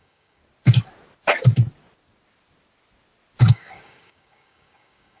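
Short, sharp noises through a video-call microphone, in three clusters: one about a second in, a quick double about one and a half seconds in, and one about three and a half seconds in.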